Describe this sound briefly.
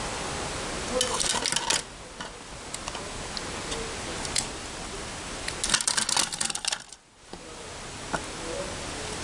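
Hard plastic pieces of a rabbit's treat puzzle toy clattering as the rabbit noses and pushes them about.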